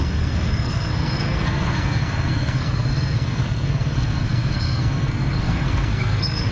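Steady, loud low rumble of a vehicle in motion with road noise, heard from on board the moving vehicle.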